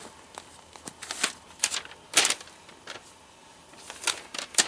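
Irregular sharp crinkles and crackles of stiff plastic being handled, from a new, fold-creased inflatable air mattress pressed flat by hand and its plastic-wrapped papers. The loudest crackles come about halfway through and near the end.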